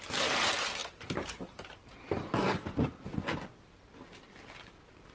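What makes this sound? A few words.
paper and box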